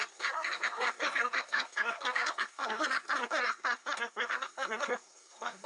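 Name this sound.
duck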